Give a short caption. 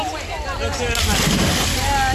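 A person jumping into the sea.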